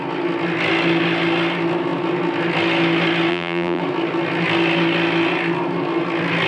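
Harbor Freight cement mixer running: a steady motor hum with a swishing surge about every two seconds.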